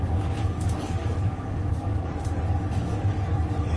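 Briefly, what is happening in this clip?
Steady low hum and roar of running workshop machinery, with a few light clicks and taps as the metal rod touches the glass.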